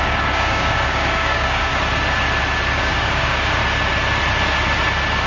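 Helicopter in flight, heard from inside its cabin: steady engine and rotor noise with a thin high whine held throughout.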